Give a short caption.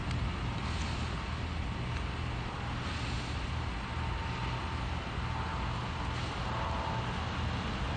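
Cessna Citation II's twin Pratt & Whitney JT15D turbofans on landing approach: a steady distant rumble that slowly grows louder.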